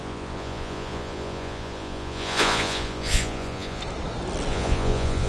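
Steady rush of water pouring from a small concrete outlet into a river. About two and a half seconds in come a couple of brief sharper sounds.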